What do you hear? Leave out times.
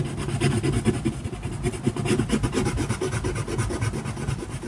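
Coloured pencil shading on paper in a colouring book: faint, rapid back-and-forth scratching strokes.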